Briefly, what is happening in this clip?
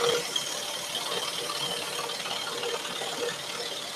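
Scroll saw running and cutting a thin tulip wood panel, the blade sawing steadily with a constant thin high-pitched tone over the motor's hum.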